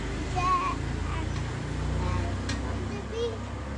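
Short, broken snatches of a young child's voice over a steady low rumble.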